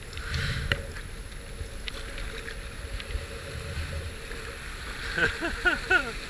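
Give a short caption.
Whitewater rushing around a kayak running rapids, with paddle strokes splashing.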